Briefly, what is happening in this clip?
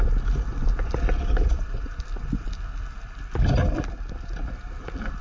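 Underwater sound through a diver's camera: a steady low rush of water with scattered clicks and crackles.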